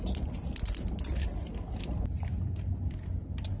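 Thin plastic packet crinkling and crackling in irregular clicks and rustles as it is pulled open by hand.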